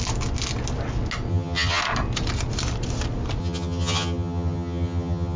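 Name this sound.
trading cards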